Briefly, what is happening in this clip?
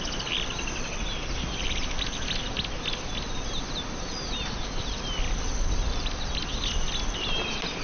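Savanna grassland insects buzzing steadily at a high pitch, with many small bird chirps and twitters over them and a few longer calls.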